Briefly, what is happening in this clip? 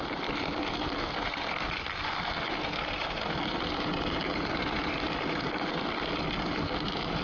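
Bicycle tyres rolling over a loose gravel trail: a steady, dense crackle and crunch of small stones, with a faint low hum underneath.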